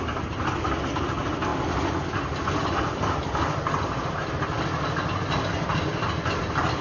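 Cement mixer's 7.5 hp Shinmax 168FS single-cylinder gasoline engine running steadily at a fast, even beat.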